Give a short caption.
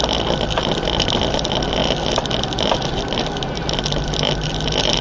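Off-road vehicle driving slowly over a gravel track: the engine runs low and steady under scattered knocks and rattles from stones and the bodywork.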